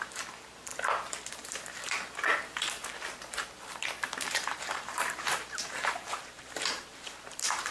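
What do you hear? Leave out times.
Slime being squeezed, stretched and kneaded by hand, giving irregular wet squelches with sharp little pops and clicks as trapped air bursts.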